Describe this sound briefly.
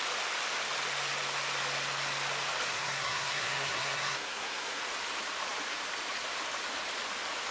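A small woodland brook running over rocks and small cascades: a steady rush of water that changes in tone at several cuts.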